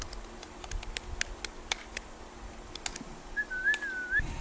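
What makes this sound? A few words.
whistle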